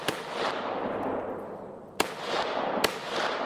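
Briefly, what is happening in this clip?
FSN-01 semi-automatic rifle firing.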